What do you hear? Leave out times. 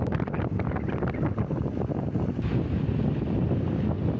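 Wind buffeting the microphone over steady road and engine noise from a moving vehicle.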